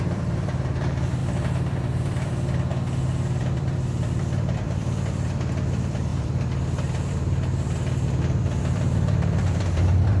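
DTF printer's powder-shaker and curing-dryer unit running: a steady machine hum of its motors and fans over an even whir, swelling a little louder about nine seconds in.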